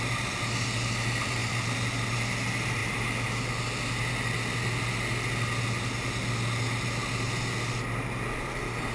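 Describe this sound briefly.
Air spray gun hissing steadily as it atomizes paint onto a car's body panel.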